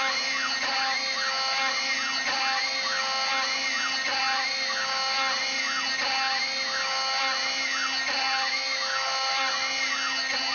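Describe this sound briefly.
CNC router spindle at 18,000 rpm driving an end mill through aluminum plate, climb milling a circular hole at 635 mm/min and 0.762 mm depth of cut, over the hiss of an air blast clearing chips.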